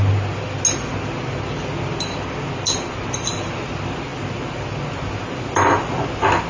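Kitchen utensils clinking against dishes and a cooking pot: a handful of short, sharp clinks and knocks spread over several seconds, the loudest about a second in and near six seconds.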